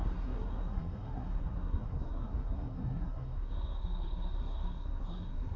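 A car driving on a road, heard from inside: a steady low rumble of tyre and wind noise. A faint high-pitched tone sounds for about a second and a half around three and a half seconds in.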